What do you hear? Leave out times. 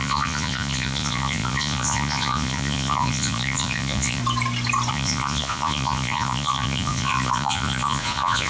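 Hang-on-back aquarium filter running: water trickling and splashing back into the tank in small irregular drips over a faint, steady motor hum.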